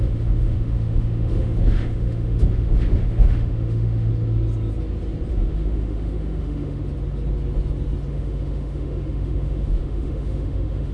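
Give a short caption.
Interior sound of a Class 196 CAF Civity diesel multiple unit under way: a steady low rumble of its underfloor diesel engine and running gear.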